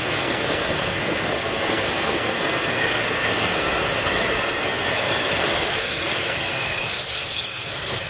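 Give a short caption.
CN double-stack intermodal freight train rolling steadily past: the constant rumble and rattle of loaded container well cars, with the clickety-clack of wheels over rail joints.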